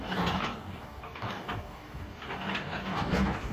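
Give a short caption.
CAT 316E L hydraulic excavator working.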